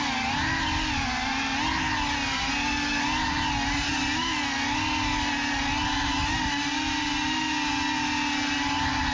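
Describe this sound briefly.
Cinelog 35 FPV cinewhoop's motors and ducted propellers whining loudly, close up, their pitch wavering up and down with the throttle as it flies.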